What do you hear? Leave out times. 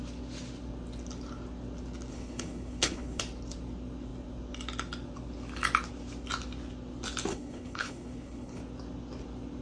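A person chewing food close to the microphone.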